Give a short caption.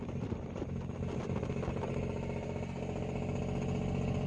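Diesel engine of a heavily loaded Peterbilt semi-truck running steadily under way.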